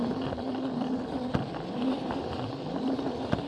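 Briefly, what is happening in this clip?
Battery-powered Plarail toy train running on plastic track: its small electric motor and gears give a steady whine that sags and recovers now and then, with wheels clicking and rattling over the track joints.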